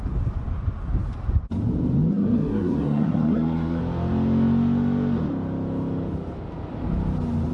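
Nissan Titan's V8 through an aFe Rebel 2.5-inch side-exit cat-back exhaust, heard from inside the cab on a highway pull: the engine note climbs steeply, holds, then drops away. Two takes are spliced together, first with the windows open, then with them shut. Near the end a sharp rev starts after another cut.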